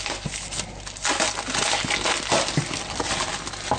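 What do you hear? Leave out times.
Plastic shrink-wrap being torn off a smartphone box and crinkled.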